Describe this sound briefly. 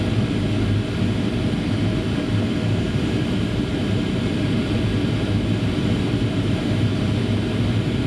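Steady cabin drone inside a jet airliner during its approach, a constant low rumble with no change in level.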